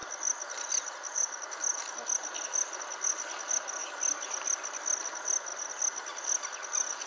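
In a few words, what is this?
insects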